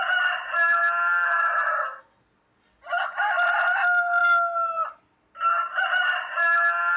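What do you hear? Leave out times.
Short, rough gorilla grunts with a couple of sharp knocks.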